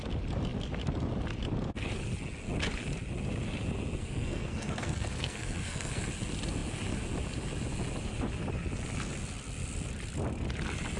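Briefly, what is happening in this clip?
Mountain bike riding a dirt trail: steady wind rushing over the microphone with the rolling of knobby tyres on dirt, and scattered short knocks and rattles from the bike over bumps.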